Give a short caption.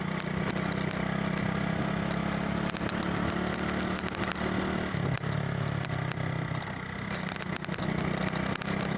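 Small motorcycle engine running while riding.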